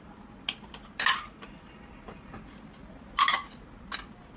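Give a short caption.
Kitchen utensils and dishes clinking and knocking together: about a dozen short, sharp clinks at irregular intervals.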